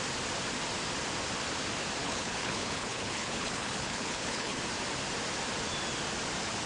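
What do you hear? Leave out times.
Steady rush of flowing creek water, an even, unbroken noise.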